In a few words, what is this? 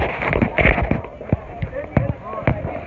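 children's voices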